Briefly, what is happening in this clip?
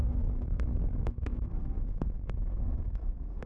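Kawasaki Z400 parallel-twin engine running under way, heard through heavy wind rush on the microphone. Its pitch rises as it accelerates.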